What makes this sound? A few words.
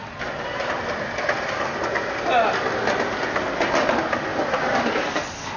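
voices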